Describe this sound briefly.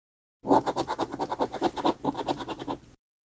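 A coin scraping the scratch-off coating from a paper scratch card in rapid back-and-forth strokes. The strokes come in three spells with short silent breaks between them.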